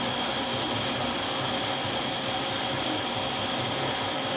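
Okuma MC-4VAE vertical machining center's spindle running free at a steady 4,000 RPM, barely warmed up: an even, loud hiss with faint steady tones under it.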